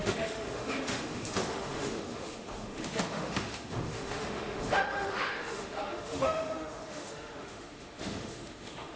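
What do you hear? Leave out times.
Boxing gloves thudding as punches land in an amateur bout, mixed with footwork on the ring canvas, repeated impacts echoing in a large hall. Voices call out from around the ring.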